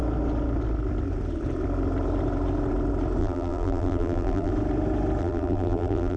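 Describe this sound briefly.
Royal Enfield motorcycle ridden at steady road speed, its engine running without a break, heard from on the bike with wind rush over the microphone.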